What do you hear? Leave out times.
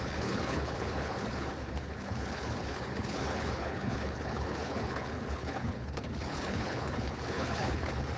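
Heavy rain falling on a car as it drives, over a steady low hum from the vehicle.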